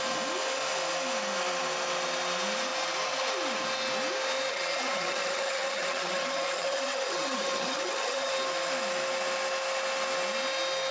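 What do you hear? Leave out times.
CNC router running with a steady high whine from its spindle while the bit cuts an S-shaped groove into a wooden block. Lower tones sweep up and down over and over as the bit traces the letter's curves.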